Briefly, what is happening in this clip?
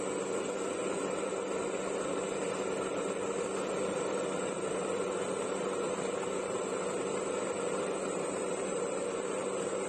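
Mini stone grinder flour mill running, its 2.2 kW single-phase electric motor turning the grinding stone as wheat is milled into flour: a steady hum and whir.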